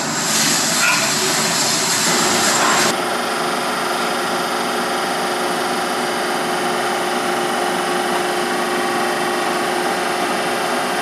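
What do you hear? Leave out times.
Seibu 8500 series rubber-tyred guideway train pulling away from a station platform, with a steady running hum and several faint steady tones.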